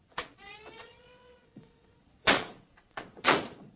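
A door being opened: a latch clicks, the hinge gives a long squeak that rises slightly, then come two loud, short scuffing knocks about a second apart.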